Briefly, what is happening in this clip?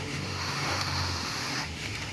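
Steel trowels scraping and spreading cement plaster on a brick wall in repeated strokes, with scattered sharp taps of the tools.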